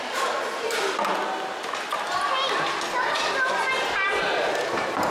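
Background voices and chatter of people in a large echoing hall, with a couple of sharp knocks, one a little under one and a half seconds in and one near the end.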